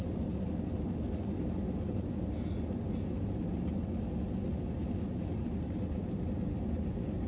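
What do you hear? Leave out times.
Airbus A321 cabin noise in the climb just after takeoff: the jet engines at climb power and the airflow past the fuselage make a loud, steady, low rumble.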